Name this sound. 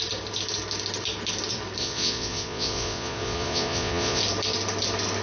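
water tap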